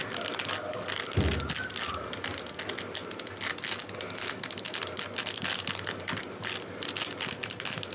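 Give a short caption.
A plastic Bermuda Uranus puzzle cube being twisted rapidly by hand to scramble it: a dense, irregular stream of clicks and clacks as its layers turn and snap into place.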